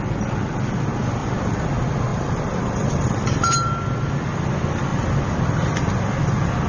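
One sharp metallic clink that rings for about half a second, about three and a half seconds in, as a round metal engine part is set down on the concrete floor. A fainter tap comes near six seconds, over a steady low background hum.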